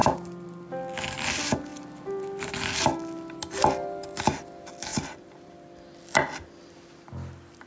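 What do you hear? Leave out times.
A chef's knife chopping diced onion on a wooden cutting board: irregular strokes through the onion with several sharp knocks of the blade on the board.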